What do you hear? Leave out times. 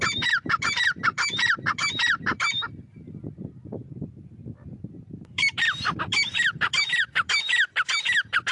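Grey francolin calling.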